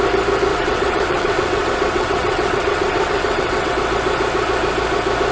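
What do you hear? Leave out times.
Warm car engine idling steadily with engine-flush fluid mixed into its oil, heard up close in the engine bay.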